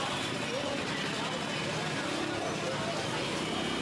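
Busy street background: indistinct voices of people talking and steady traffic noise.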